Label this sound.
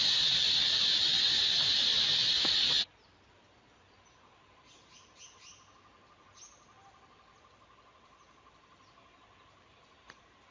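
insects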